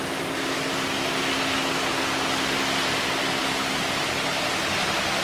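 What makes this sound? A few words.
ship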